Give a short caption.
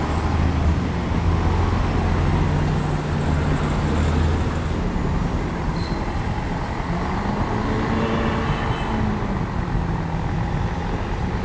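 Large city buses, among them an articulated rapid-transit bus, driving in street traffic.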